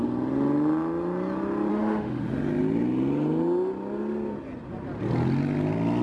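Porsche 911 flat-six engines accelerating as the cars pull away one after another, the engine note rising three times and dropping back between.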